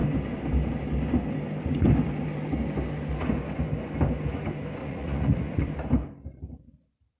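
Front-loading washing machine mid-wash: a steady motor hum and sloshing soapy water, with shoes knocking irregularly in the turning drum. The sound fades out about six seconds in.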